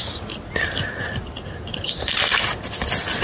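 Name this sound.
leaf litter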